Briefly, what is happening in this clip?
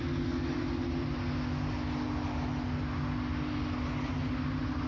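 Ambient soundscape.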